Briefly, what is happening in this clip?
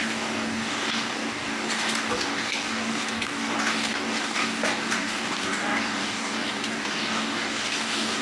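Food being stirred and squished by hand in a thin liquid marinade in a stainless steel tray: wet sloshing with scattered sharp clinks and knocks against the metal, over a steady low hum.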